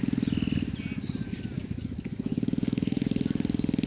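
Rebuilt motorcycle's 110cc engine running with a rapid, even exhaust beat as it is ridden, easing off about a second in and picking up again around three seconds.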